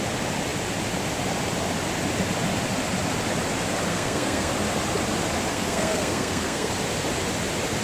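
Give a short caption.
Rushing water of a mountain stream and its small waterfall, a steady hiss that grows slowly louder.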